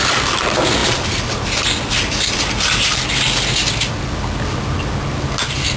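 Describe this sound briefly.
Handling noise as a 4L80E transmission's valve body is worked loose and lifted off the case.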